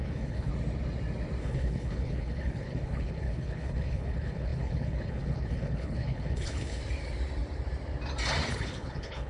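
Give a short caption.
Diesel freight locomotives running with a steady deep rumble as they move slowly in to couple to the train.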